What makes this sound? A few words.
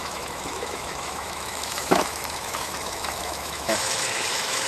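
frying steak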